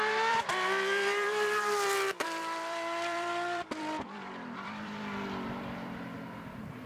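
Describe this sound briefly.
Porsche 997 GT3 rally car's flat-six engine revving hard as the car comes on at speed.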